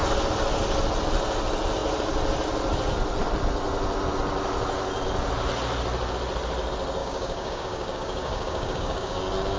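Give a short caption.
Gilera Stalker 50 cc two-stroke twist-and-go scooter engine heard from the rider's seat.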